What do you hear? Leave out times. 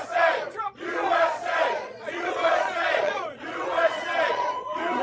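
Crowd of people cheering and shouting, many voices at once, rising and falling in waves.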